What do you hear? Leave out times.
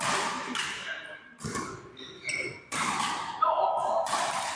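Badminton doubles rally in a large indoor hall: repeated sharp racket hits on the shuttlecock and short shoe squeaks on the court floor, echoing, with players' voices between points.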